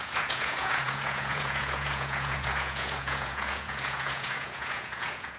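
Congregation applauding, starting about half a second in and thinning out near the end, with a low steady tone underneath for a few seconds.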